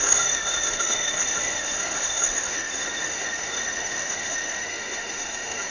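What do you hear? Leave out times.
Arçelik electric food chopper running steadily with a high motor whine as it grinds walnuts, almonds and dates into a sticky paste, slowly growing quieter.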